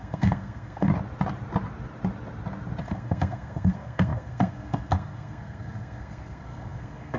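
Black spatula knocking and scraping against a plastic container, tapping chopped cabbage out into a pot of soup: a quick run of irregular taps that stops about five seconds in, then one more tap a couple of seconds later.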